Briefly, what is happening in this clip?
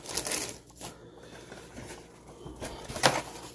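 Rustling and crinkling of packaging being handled.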